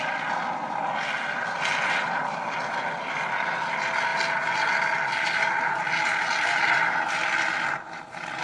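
Can of polyurethane expanding foam hissing steadily as foam is sprayed through its straw nozzle into the gaps between logs, breaking off briefly about seven and a half seconds in.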